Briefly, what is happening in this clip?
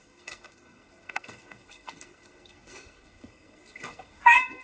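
A puppy laps and splashes water in a plastic tub, making faint wet clicks.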